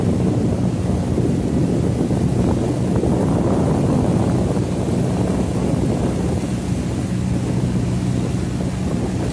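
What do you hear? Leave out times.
Motorboat engine running steadily, with a constant rush of wind and water as the boat travels along the channel.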